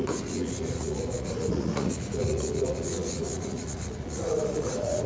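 A pen or stylus writing on an interactive whiteboard screen: faint scratching and rubbing strokes, with a couple of light taps.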